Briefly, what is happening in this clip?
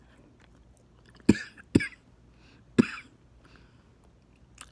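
Gum chewed close to the microphone.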